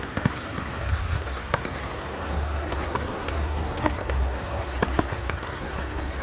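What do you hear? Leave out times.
Steady rain falling on wet pavement: an even hiss dotted with scattered sharp ticks of single drops.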